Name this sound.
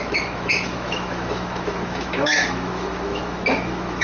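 hand work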